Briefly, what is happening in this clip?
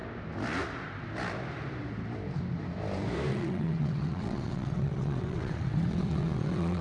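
Motocross dirt bikes revving on the track, their engines rising and falling as they ride, with one bike swelling louder every so often.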